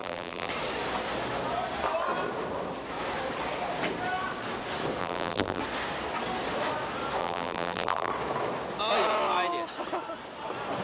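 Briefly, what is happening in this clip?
Bowling alley sounds.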